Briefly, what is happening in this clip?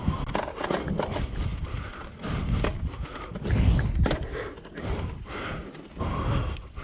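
Trek mountain bike riding over a dirt and leaf-litter singletrack: tyres crunching on the trail, with frequent irregular clatters and knocks as the bike rattles over bumps. Wind rumbles in gusts on the microphone.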